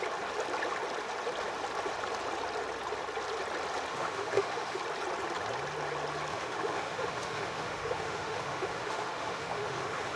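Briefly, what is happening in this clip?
Aquarium water circulating: a steady trickling, splashing rush of filter water stirring the tank's surface, with a low hum that comes and goes.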